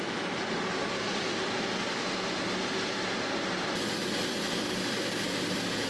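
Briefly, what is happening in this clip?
Jet engines of a taxiing Boeing 777 airliner, a steady, even rush of engine noise with a low hum underneath.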